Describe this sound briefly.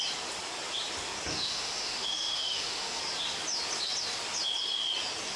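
Birds calling in a dawn chorus.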